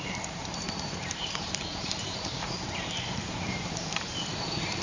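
Wood campfire burning down to embers, crackling and popping softly in irregular clicks, with a few faint high chirps in the background.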